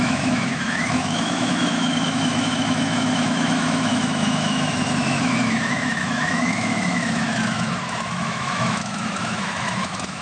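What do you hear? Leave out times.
1942 Ranger V12 aircraft engine running on a test stand through short open exhaust stacks with no mufflers.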